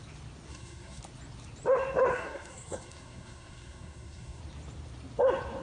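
Black goldendoodle barking in play: two quick barks about two seconds in, then a single bark near the end.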